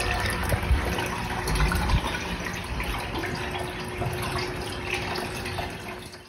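Water churning and splashing at the surface of a newly filled aquarium, stirred by its circulation flow, with a soft low thump about half a second in. The sound cuts off abruptly near the end.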